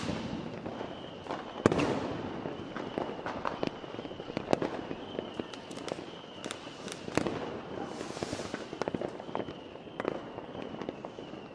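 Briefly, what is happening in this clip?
Fireworks going off: frequent sharp bangs of bursting aerial shells with crackling between them.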